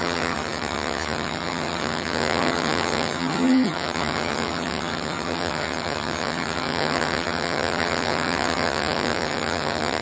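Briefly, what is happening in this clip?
Torrential rain pouring down and floodwater rushing over the road, a steady heavy rush of noise.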